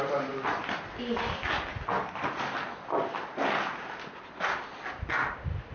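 Indistinct speech in short, irregular bursts.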